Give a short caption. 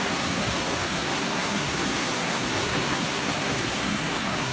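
Stream water rushing and churning over boulders in a small whitewater cascade, a steady unbroken rush.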